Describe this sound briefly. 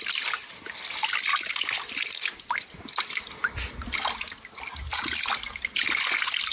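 Water trickling and splashing, with scattered small knocks.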